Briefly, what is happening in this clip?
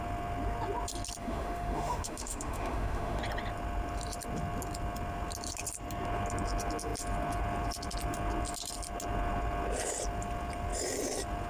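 Balot (boiled duck egg) shell being peeled by fingers: scattered faint crackles and clicks of breaking eggshell.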